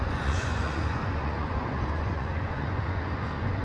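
Steady low rumble with a fainter hiss above it, even throughout, with no distinct events.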